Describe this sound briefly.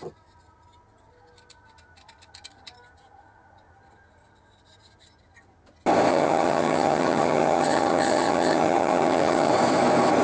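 Small metal lamp parts clicking and tapping as a brass burner is taken apart, a few sharp knocks among long quiet stretches.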